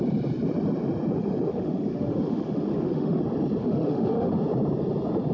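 Airbus A320's jet engines running at low power on the ground: a steady rumble with a faint high whine over it.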